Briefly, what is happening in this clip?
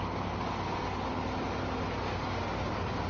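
Heavy diesel construction machinery running steadily, with a constant low engine drone.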